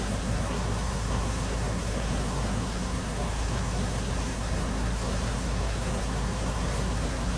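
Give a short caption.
Engine of a Steel Green stand-on spreader-sprayer, a Briggs & Stratton Vanguard 21 hp V-twin, running at a steady, even speed without changing pitch.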